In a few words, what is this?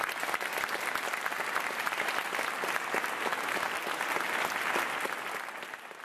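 applause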